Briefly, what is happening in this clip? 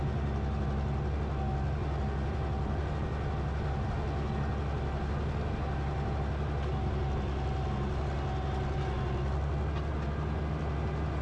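Oliver Super 77 tractor's six-cylinder engine running steadily at an even speed while pulling a corn planter across the field, heard close to its upright exhaust stack.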